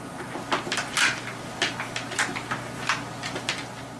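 Kittens batting at a plastic ball-track cat toy: irregular light clicks and clatters, the loudest a little over a second in.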